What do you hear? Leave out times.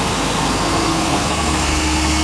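Large spark-ignited biogas generator engine of a 450 kW genset running steadily in operation: a loud, dense, even mechanical din with a steady hum held through it.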